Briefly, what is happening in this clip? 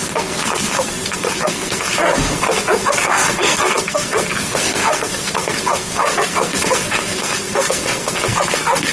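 Week-old poodle puppies nursing: a dense, irregular run of small squeaks, grunts and suckling smacks.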